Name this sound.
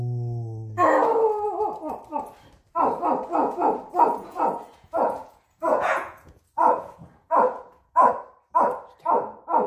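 dog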